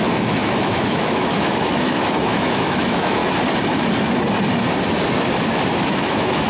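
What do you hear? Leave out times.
Express train with LHB coaches running through a station at speed behind an electric locomotive: a loud, steady rush of wheels on rail with a few sharp clicks over the rail joints.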